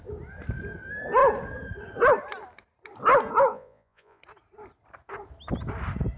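Dogs in a rough-play pile, one giving four short, loud yelps that rise and fall in pitch, the last two close together, with a thin whine before the first.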